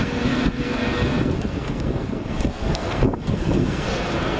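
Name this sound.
bus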